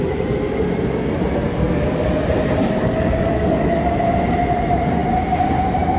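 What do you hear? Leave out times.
Siemens C651 metro train's traction motors whining as it pulls out of the station.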